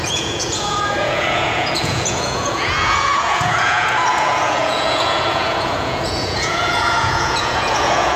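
Volleyball rally in a gymnasium: a few sharp smacks of the ball being hit, echoing in the hall, over players calling out and spectators talking and shouting.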